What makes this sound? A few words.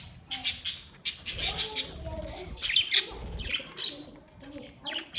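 budgerigar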